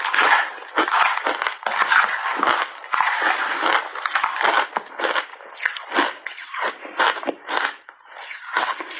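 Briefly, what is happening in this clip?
Shaved ice coated in milk powder being bitten and chewed in big mouthfuls.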